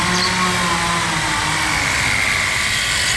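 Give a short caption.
Small electric remote-control toy helicopter in flight, its motor and rotor giving a steady whine that wavers up and down in pitch.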